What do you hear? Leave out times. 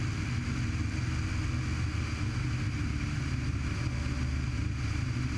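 Light single-engine propeller aircraft's piston engine and propeller running steadily in flight, a low even drone mixed with a rush of airflow over the microphone out on the wing.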